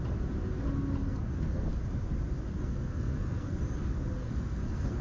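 Cabin noise inside a moving Daegu Metro Line 3 monorail car: the steady low rumble of the rubber-tyred train running along its elevated concrete guideway.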